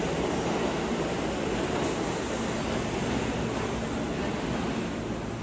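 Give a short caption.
R160A subway car running through the tunnel, heard from inside the car: a loud, steady rumble of wheels on rail.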